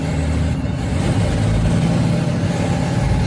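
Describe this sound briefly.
Bus's diesel engine running steadily at highway speed, heard from inside the driver's cab along with road noise.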